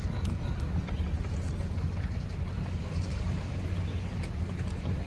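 Sailboat's inboard diesel engine running steadily with a low, even drone while motoring through a harbor.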